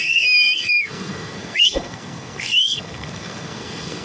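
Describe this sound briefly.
Loud two-finger whistling, five whistles in all: a short arching one, a longer warbling one, two quick upward whoops, and a final long warbling whistle. Under them runs a steady rush of water pouring over a dam spillway.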